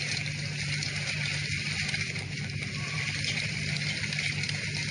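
Violent wind-driven hailstorm: a steady, dense rushing noise with no let-up.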